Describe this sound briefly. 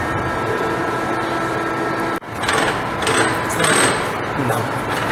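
Machine-shop noise.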